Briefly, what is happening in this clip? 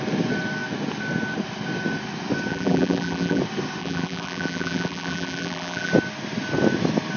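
Mobile boat travel lift driving with a sailboat in its slings.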